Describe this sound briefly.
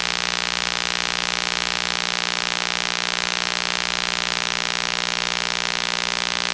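Steady hiss with a constant hum and no other sound: the recording's noise floor, with the sermon's voice missing from the track.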